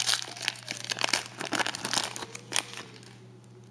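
Foil wrapper of a trading-card pack crinkling and tearing as it is ripped open by hand: a rapid run of sharp crackles for about three seconds that then stops.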